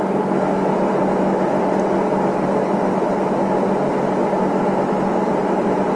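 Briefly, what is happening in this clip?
A steady, even hum and hiss with a low tone running under it, unchanging throughout.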